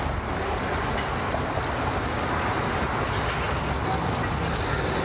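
Outboard motor on a small jon boat running steadily in gear at low speed, churning the water as it pushes the boat up onto its trailer.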